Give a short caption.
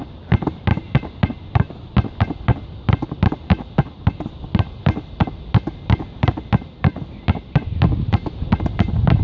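Two basketballs dribbled on an asphalt path.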